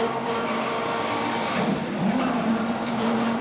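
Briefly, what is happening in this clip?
Intarsia circular knitting machine running.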